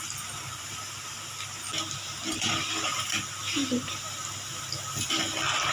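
Spice-coated peanuts deep-frying in hot oil in a kadhai on a high flame: a steady, faint sizzle, with a few light clicks scattered through it.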